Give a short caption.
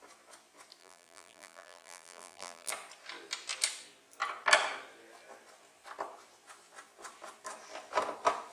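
Screwdriver turning out the screws of a flat-screen TV's stand mount on its plastic back cover: a string of small clicks, with a few louder knocks and scrapes.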